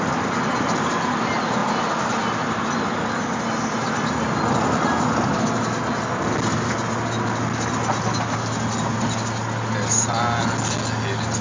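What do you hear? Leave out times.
Steady road and engine noise inside a car's cabin at freeway speed.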